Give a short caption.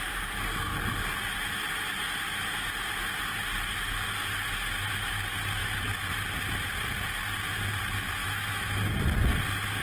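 Ski-Doo snowmobile engine running at speed, heard from the rider's seat with heavy wind rush over the helmet-mounted microphone. A few short low thuds come through.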